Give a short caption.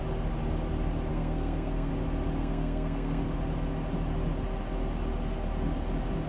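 Inside a moving single-deck bus, a loud fan drones steadily over the engine and road noise. The engine note shifts pitch several times as the bus pulls away and changes speed.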